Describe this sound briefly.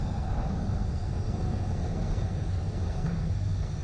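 Wind buffeting the microphone of a GoPro on a road bike descending at speed: a steady, loud low rumble.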